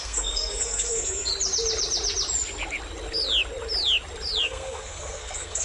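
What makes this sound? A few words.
birds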